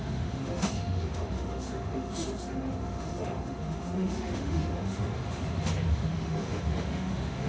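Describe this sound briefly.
Inside a Wright GB Kite Hydroliner hydrogen fuel-cell electric double-decker bus on the move: a steady low rumble of road and body noise with scattered rattles. Over it runs a thin drive whine that holds steady and now and then rises or falls in pitch as the bus changes speed.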